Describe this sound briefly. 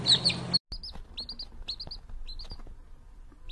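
Chicken chicks peeping: sparse short, high, falling cheeps.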